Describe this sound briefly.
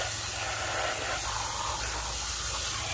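Water spraying steadily from a hand-held hose nozzle and splashing onto plastic toy trucks, rinsing the mud off them.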